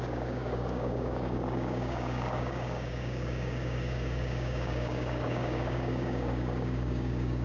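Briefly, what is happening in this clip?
Skid-steer loader's engine running steadily while it moves pallets of blocks, its low hum stepping up and down in pitch several times as the load and throttle change.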